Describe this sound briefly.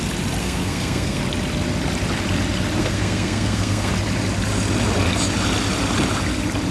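Boat outboard motor running slowly at idle, a steady low hum, with water lapping around the hull.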